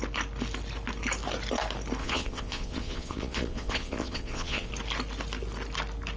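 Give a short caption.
Close-miked biting and chewing of boiled lobster meat.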